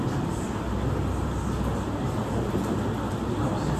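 Steady low rumble of room noise with no distinct events.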